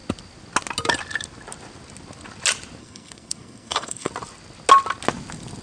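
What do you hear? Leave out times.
Firewood being split into kindling.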